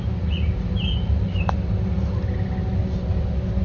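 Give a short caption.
A nearby machine humming steadily and low, with faint steady tones above the hum and no break or change.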